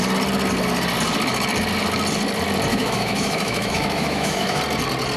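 Small outboard motor on an inflatable dinghy running steadily under way, on a test run after being repaired; it pushes the dinghy along without getting it to plane.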